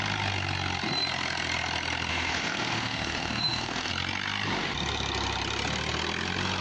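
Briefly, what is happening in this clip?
Ghazi tractor's diesel engine running steadily under full load while pulling a heavily loaded trolley, a load heavy enough to lift its front wheels.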